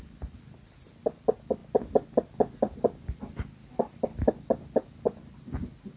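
Brooding hen clucking softly: a quick, even run of short low clucks, about four or five a second, starting about one and a half seconds in and thinning out later.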